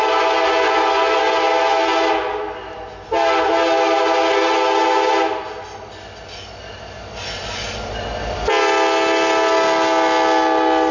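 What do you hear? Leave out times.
Diesel locomotive multi-chime air horn sounding four blasts, the third shorter than the others, the long-long-short-long grade-crossing signal. Before the horn the train is heard as a low, steady rumble.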